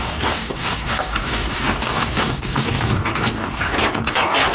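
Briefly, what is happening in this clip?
Self-adhesive architectural vinyl film being handled: its paper backing liner rustles and crinkles as it is peeled away, and the film is rubbed down by hand onto a drawer front.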